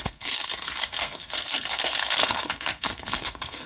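Foil booster-pack wrapper crinkling and crackling as it is handled and torn open by hand, a dense run of small crackles that dies down near the end.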